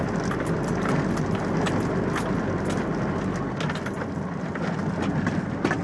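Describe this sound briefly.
A vehicle rolling along a gravel driveway: a steady low rumble of engine and tyres.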